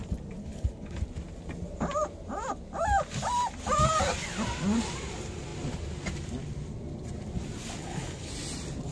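Three-week-old puppies whining and squealing: a run of short, high, rising-and-falling whimpers about one and a half seconds in. Some dull thumps come before them.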